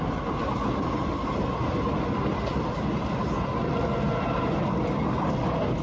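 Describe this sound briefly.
Interior running noise of an SMRT C751B metro train on the move: a steady rumble of steel wheels on rail with motor hum.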